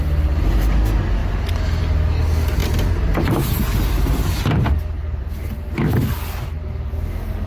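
Wind buffeting a handheld phone's microphone as a steady low rumble, with three short rubbing or bumping sounds from handling, about three and a half, four and a half and six seconds in.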